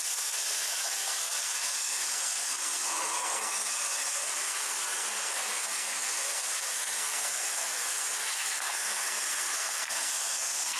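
Tyco HO-scale model diesel train running on its track: a steady high-pitched hiss of wheels and motor, loudest as the cars pass close at the start, fading and then swelling again near the end. A few sharp clicks near the end, like wheels crossing rail joints.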